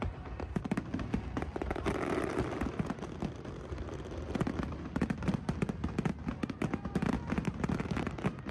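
Fireworks display: a dense, continuous barrage of bangs and crackles, which stops abruptly near the end.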